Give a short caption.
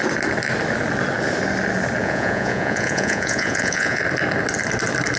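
Steady hiss from dental surgical equipment with scattered clicks and rattles of metal instruments.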